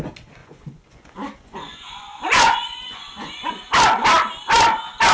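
Small dog barking at a singing greeting card: one loud bark, then after a pause a quick run of about six barks.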